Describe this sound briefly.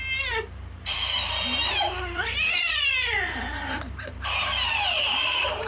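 Tabby cat yowling at a talking-hamster plush toy: a series of long, drawn-out cries, one after another, each rising and falling in pitch.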